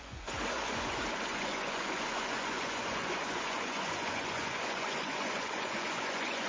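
Small shallow stream running over rocks and pebbles: a steady rushing, babbling hiss that starts about half a second in.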